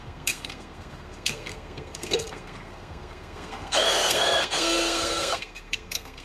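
Milwaukee M18 FRT cordless rivet tool setting an aluminium rivet: its motor runs in two back-to-back bursts of under a second each, the second at a steadier, lower pitch. A few sharp clicks come before it.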